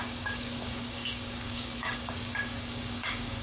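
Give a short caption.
Diced red onion sizzling in hot oil in a pre-heated pot. A wooden spoon knocks and scrapes against the bowl and the pot as the onion is tipped in and stirred.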